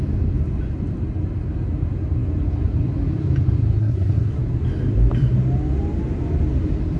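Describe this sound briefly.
Steady low engine and road rumble heard from inside a moving car's cabin.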